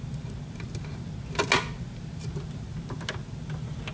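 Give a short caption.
Scattered clicks and knocks of a toddler's hand pressing the buttons of a portable radio-CD stereo and handling it, at irregular intervals with a few much sharper ones, over a steady low hum.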